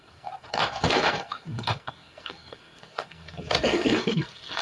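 Cardboard packaging of a soundbar box being handled, giving scraping and rustling in a few short bursts: about a second in, briefly near two seconds, and again for about a second near four seconds.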